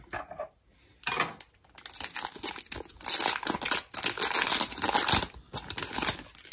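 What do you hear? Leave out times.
Foil Pokémon Crown Zenith booster pack being torn open by hand, with the wrapper crinkling. Several bursts of tearing and crinkling.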